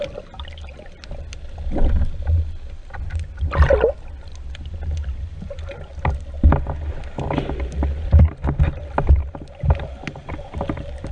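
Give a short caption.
Underwater sound picked up through a camera's waterproof housing: a continuous low, muffled water rumble with frequent knocks and clicks as the speargun and a speared fish are handled, over a faint steady hum.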